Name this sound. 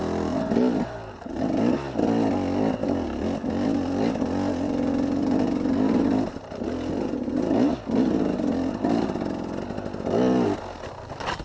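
dirt bike engine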